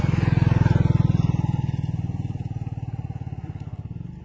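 A motor vehicle's engine running with a fast, even low throb as it passes close by, loudest about a second in and fading away.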